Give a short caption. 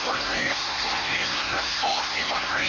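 Ford Escort Mk II rally car's Pinto four-cylinder engine heard from inside the cabin under hard acceleration. The revs rise sharply again and again through gear changes over a steady hiss of road and wind noise.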